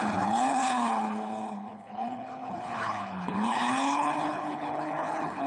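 Rally car engine revving hard under acceleration away from a corner, its pitch falling and climbing through gear changes, with a sharp drop about three and a half seconds in before it climbs again.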